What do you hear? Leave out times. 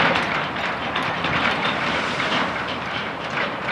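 Mechanical cable-operated level-crossing barriers (PZM2) coming down, the booms and their cable gear rattling and clattering.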